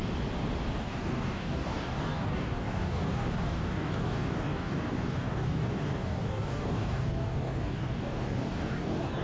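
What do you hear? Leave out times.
Steady road traffic from cars and motorbikes passing on a busy multi-lane city street.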